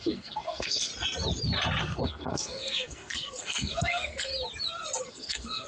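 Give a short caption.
Birds calling with short chirps and clucks, mixed with scattered short scrapes and clicks of a hoof knife paring a cow's hoof.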